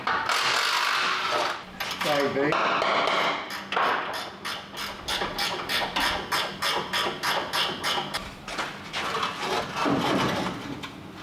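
Hammer blows on the rusty steel front end of an old ute, a run of sharp knocks at about three to four a second, among louder clanking and scraping of loose sheet metal as the front panels are worked free.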